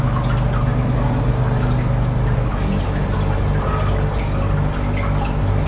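Chicken pieces and onion sizzling and crackling in oil in a non-stick wok, with small pops and the scrape of a wooden spatula as they are stirred, over a steady low hum.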